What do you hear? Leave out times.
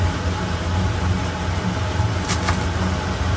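Kitchen knife chopping fresh coriander on a wooden cutting board, a scatter of sharp taps as the blade strikes the board, over a steady low mechanical hum.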